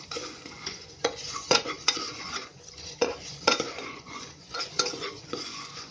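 A spatula stirring vegetables and spice powders frying in ghee in an open pressure cooker, scraping and knocking against the metal pot in irregular strokes over a light sizzle.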